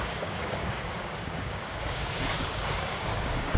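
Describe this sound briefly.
Sea waves washing and splashing against concrete tetrapod breakwater blocks, with wind buffeting the microphone.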